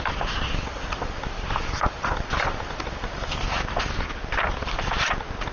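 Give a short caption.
Pages of an old hardback book being turned and handled: faint, irregular paper rustles and soft crackles.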